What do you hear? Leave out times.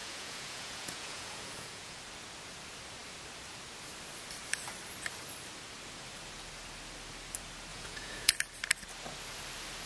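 Steady low hiss of room tone, broken by a handful of short sharp clicks and small rustles from hands handling a small LED strip module near the camera.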